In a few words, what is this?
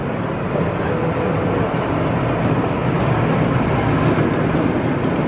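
roller coaster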